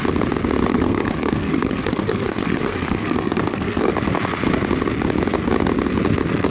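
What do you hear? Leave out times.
Fireworks finale barrage of many cakes firing at once: a dense, continuous stream of rapid overlapping bangs and crackle with no pause.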